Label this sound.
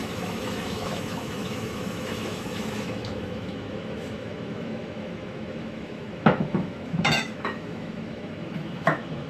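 tap water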